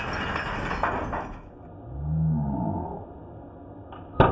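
CRT television picture tube imploding under an air-cannon hit: the tail of a loud crash of breaking glass and debris settling, which dies away about one and a half seconds in. Near the end comes another sudden loud crash of the tube breaking.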